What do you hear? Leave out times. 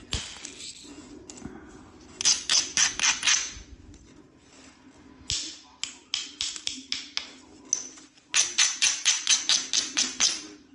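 An abrader stone rubbed back and forth along the edge of a heat-treated Flint River chert biface, grinding the edge to prepare striking platforms.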